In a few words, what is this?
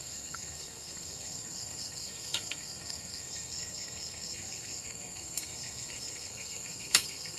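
insects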